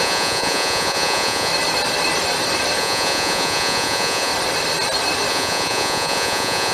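Metal lathe turning a cast-iron vented brake rotor under a cut from a Sandvik insert: a steady machining noise with a high-pitched ringing whine over it.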